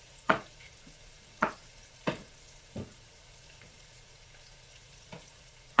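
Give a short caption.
Sliced onions sizzling faintly in oil in a nonstick pan while a wooden spoon stirs them, knocking sharply against the pan at irregular moments.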